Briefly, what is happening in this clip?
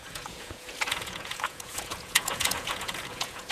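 Wild boars eating food offered on a spoon through a wire fence: irregular wet smacking and chewing clicks.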